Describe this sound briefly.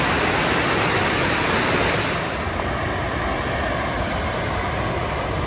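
Steady rush of a cascading mountain waterfall running high.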